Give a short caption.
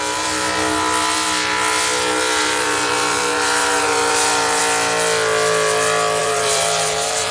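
A pro stock mini pickup truck's engine running flat out under heavy load as it pulls a weight sled down the track.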